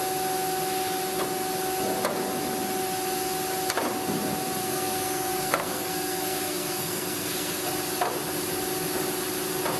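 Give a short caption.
Steady workshop hum with a constant hiss, overlaid by irregular light clicks, taps and rubbing from hand work on thin aluminium aircraft parts.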